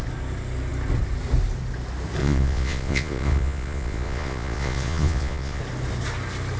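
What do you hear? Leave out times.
A boat's engine running with a steady low hum, under wind buffeting the microphone, with scattered knocks and bumps on deck.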